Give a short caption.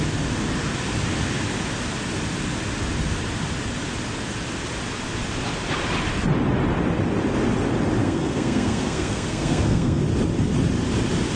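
Heavy rain in strong, gusting wind: a dense, steady rush of rain.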